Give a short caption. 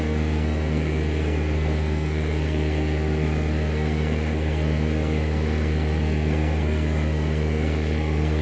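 Steady engine hum from the aircraft filming the eruption from above: an even, unchanging drone with a hiss over it.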